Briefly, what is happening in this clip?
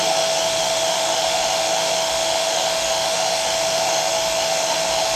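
Hand-held electric hair dryer running steadily: a constant rush of blown air with a steady whine that does not change.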